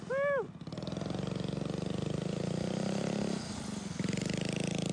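DTV Shredder tracked vehicle's small gas engine running under throttle. It eases off a little past the middle and picks back up. A short rising-and-falling shout comes about half a second in.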